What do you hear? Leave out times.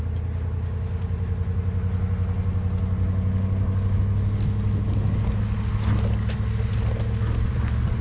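Pickup truck engine pulling a boat on its trailer, a steady low drone that rises a little as it climbs.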